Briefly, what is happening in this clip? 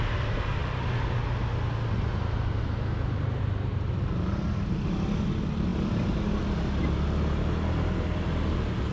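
Honda Click 125i scooter's single-cylinder engine running under way, its hum rising and falling with the throttle, over tyre and wind noise on a wet road, with other traffic around.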